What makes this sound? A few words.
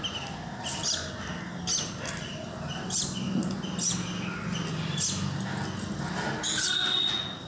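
eggshell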